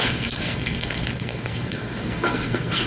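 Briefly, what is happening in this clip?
Light paper rustling and a few soft clicks and taps as a hardcover picture book is handled and closed.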